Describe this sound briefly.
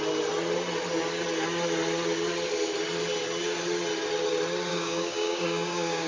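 Hoover Elite Rewind bagless upright vacuum cleaner running steadily as it is pushed over a rug: a motor hum and whine under a rushing air hiss.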